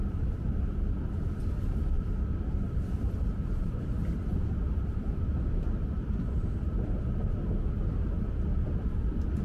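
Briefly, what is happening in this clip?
Komachi Shinkansen (E6 series) train heard from inside the passenger car: a steady low rumble of running noise, with a few faint clicks.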